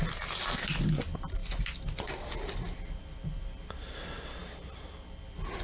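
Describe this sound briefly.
Foil wrapper of a trading-card pack being torn open and crinkled by hand.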